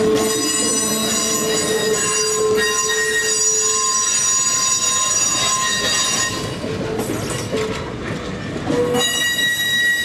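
Steel wheels of slowly rolling passenger coaches squealing against the rails, a shrill sound of several steady tones at once. It eases off for a couple of seconds past the middle and starts again near the end.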